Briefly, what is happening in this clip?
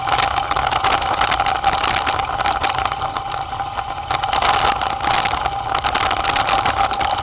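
Mountain bike descending a rocky dirt trail: wind rush on the microphone and the bike rattling and knocking over stones and roots, over a steady mid-pitched hum.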